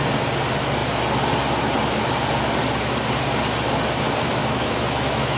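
Steady low machine hum, with short bursts of faint high scratching and clicking as a thin metal pick is worked against a small metal engine part.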